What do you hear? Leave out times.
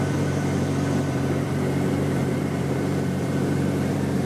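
Cessna 404 Titan's twin piston engines and propellers running steadily at cruise power, heard from inside the cockpit as a loud, even hum with several steady low tones.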